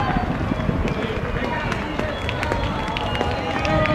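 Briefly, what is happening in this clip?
Wind buffeting the microphone in low, surging gusts, with indistinct voices talking throughout.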